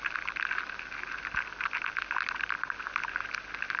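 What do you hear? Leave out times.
Rice weevil larvae chewing inside grains of soft wheat, heard through a vibration pickup: a dense, continuous crackle of tiny scrapes and clicks over a steady hiss, with now and then a louder click. The sound is the sign of a hidden infestation in grain that looks undamaged.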